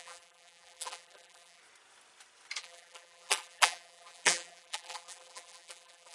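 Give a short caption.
Plastic snap-fit clips of an Acer Aspire E15 laptop's case clicking and snapping loose one after another as the bottom cover is pried apart along its seam.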